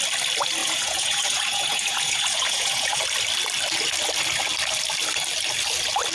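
Koi churning at the pond surface: faint trickling and splashing water with many small scattered plops and ticks.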